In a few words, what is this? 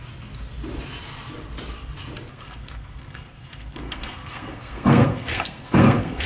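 thump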